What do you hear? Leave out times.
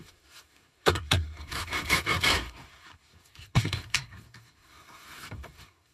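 Bosch cordless drill-driver driving screws into pine boards in three long runs, the motor whining up in pitch as the screws bite, with short knocks of wood being handled in between.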